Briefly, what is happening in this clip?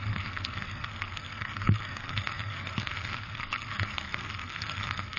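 Snowboard sliding over snow, a steady hiss.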